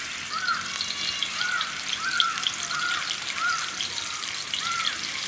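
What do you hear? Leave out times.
Masala-coated avoli (pomfret) fish pieces sizzling in hot oil on a flat iron pan.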